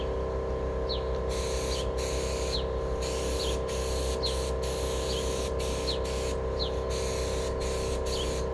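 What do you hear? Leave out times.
HVLP spray gun hissing in short on-and-off bursts as its trigger is pulled and released, laying acrylic enamel on steel wheels, over a steady mechanical hum.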